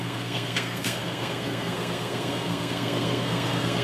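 Steady machine hum with a low drone, and a short click about a second in.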